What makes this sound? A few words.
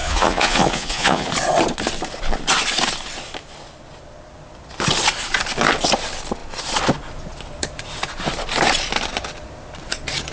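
paper rustling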